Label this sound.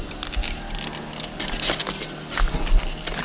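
rooster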